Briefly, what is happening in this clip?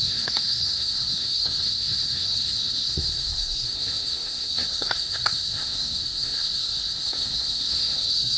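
Steady, unbroken high-pitched chorus of insects, with scattered light clicks and a few low thuds underneath.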